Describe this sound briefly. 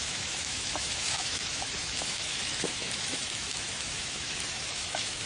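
Potatoes, onions and tomatoes frying in a pan over campfire embers: a steady sizzling hiss scattered with small crackles as they are stirred with a wooden spatula.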